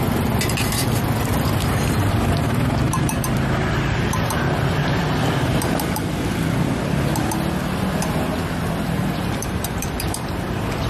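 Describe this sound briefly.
Metal spoon clinking against stainless steel bowls and a steel cup as ingredients are scooped, many short clinks over a steady low rumble of street background noise.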